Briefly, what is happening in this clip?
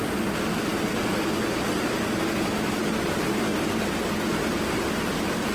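Steady rumble and hum of an R142A subway train, with a constant low droning tone that does not change in pitch or level.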